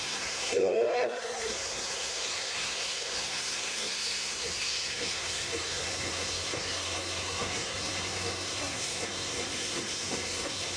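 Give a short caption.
Steam whistle of the C12 66 steam locomotive.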